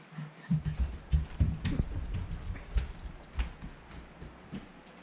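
Irregular low thuds, several a second, of footsteps and movement jolting the camera as its wearer walks quickly; they die down near the end.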